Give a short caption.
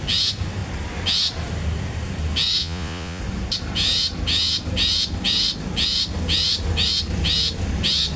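Long-tailed shrike (cendet) calling its clipped 'toet toet tet tet' notes.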